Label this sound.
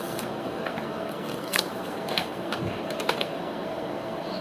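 sticker handling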